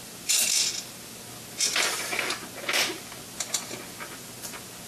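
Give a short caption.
Irregular small clicks, taps and short rattles of hands handling 3D printer frame parts, cables and small hardware.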